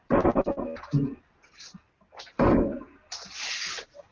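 Two darts thudding into a Winmau Blade 4 sisal bristle dartboard, a little over two seconds apart.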